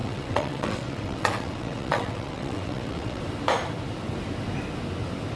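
Kitchen utensils and dishes clinking and knocking: about six sharp strikes at uneven intervals, most in the first half, over a steady low background rumble.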